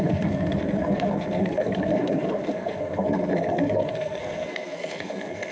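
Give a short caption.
Scuba diver's exhaled bubbles from the regulator, heard underwater.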